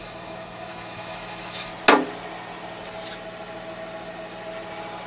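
A single sharp click about two seconds in, the Jeep Wrangler's rear swing gate latch releasing as the gate is opened, over a steady low hum.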